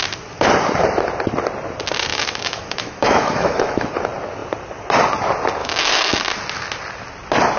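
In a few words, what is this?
fireworks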